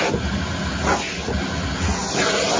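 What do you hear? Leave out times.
Cylinder vacuum cleaner running steadily, its nozzle drawing at long doll hair.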